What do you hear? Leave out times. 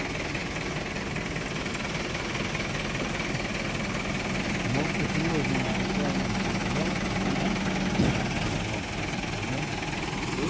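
Truck engine idling steadily.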